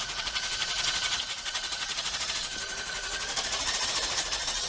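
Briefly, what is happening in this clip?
Brother NV880E computerized embroidery machine stitching at speed (850 stitches per minute): a rapid, even needle clatter, with a high motor whine that steps between two pitches several times.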